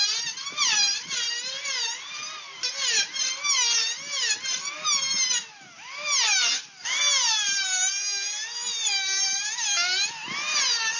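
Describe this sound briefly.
Electric hand planer cutting wood, its motor whining high with the pitch repeatedly dipping and recovering as the blade takes load on each stroke.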